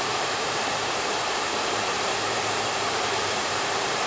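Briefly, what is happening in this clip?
Steady rush of a shallow mountain creek flowing over rocks and a small riffle.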